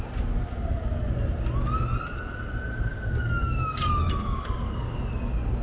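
An emergency vehicle siren wailing, rising slowly in pitch about two seconds in and then falling slowly, over a low steady hum.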